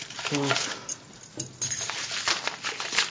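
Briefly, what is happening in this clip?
Crinkling and rustling of a parcel's yellow packaging as it is handled and unwrapped by hand: a dense, irregular run of crackles.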